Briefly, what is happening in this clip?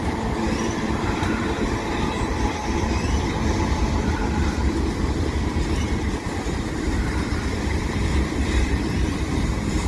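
A mixed freight train's tank cars and boxcars rolling past at steady speed: a continuous low rumble of wheels on rails.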